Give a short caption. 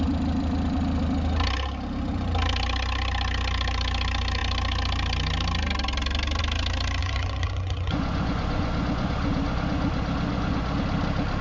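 1942 Farmall M's four-cylinder gasoline engine running through a stainless steel straight-pipe exhaust.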